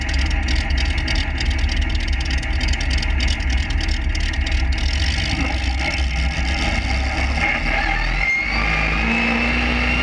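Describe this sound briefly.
Modified pulling tractor engine running hard under load through a tall open exhaust stack.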